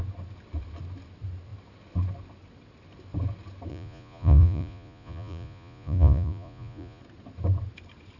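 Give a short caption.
Waves slapping against the fibreglass hull of a drifting Key West fishing boat.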